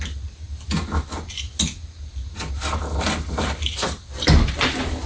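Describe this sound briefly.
Pounce wheel rolling along a paper sign pattern laid over cardboard, punching rows of pinholes: faint, irregular clicking and paper crackle, thicker in a couple of longer runs. A low steady hum sits underneath.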